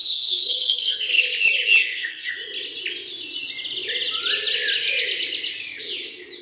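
Dense chorus of birds chirping and twittering, many quick calls overlapping, with a softer, lower wavering call underneath. It starts suddenly.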